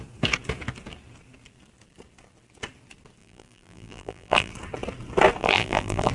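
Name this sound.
card pack wrapper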